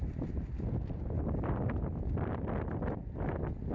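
Wind buffeting the camera microphone: a loud, low, gusting noise that rises and falls.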